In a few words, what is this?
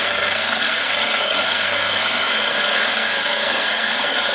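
milling machine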